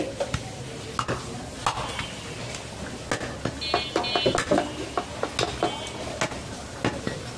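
Butcher's cleaver chopping through goat ribs and backbone on a wooden chopping block: an irregular run of sharp knocks, some in quick succession. A short noisy burst comes near the end.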